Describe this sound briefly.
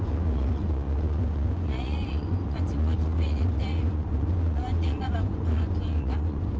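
Steady low rumble of a moving car heard from inside the cabin: road and engine noise, loud throughout.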